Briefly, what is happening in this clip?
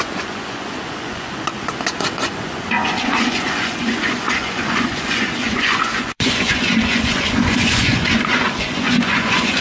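Food being handled in woven baskets, with a stretch of splashing water.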